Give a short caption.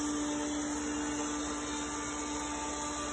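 Thickness planer running and planing a board as it feeds through: a steady motor hum with a loud high hiss from the knives cutting the wood.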